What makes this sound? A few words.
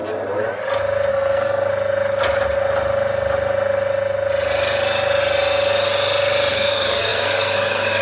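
bench grinder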